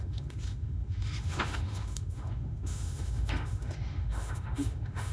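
Black felt-tip marker stroking across paper in a few short, faint strokes, over a steady low background hum.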